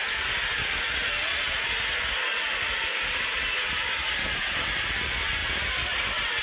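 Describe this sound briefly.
A few faint clicks.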